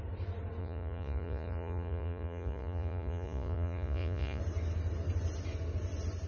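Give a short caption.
NJ Transit commuter train with single-level coaches approaching and rolling past the platform: a steady low rumble with wheels clattering over the rails, growing louder as the cars go by.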